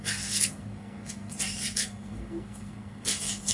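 A small knife slicing a sweet pepper held in the hand: about five short, faint, crisp scraping cuts at irregular intervals, over a low steady hum.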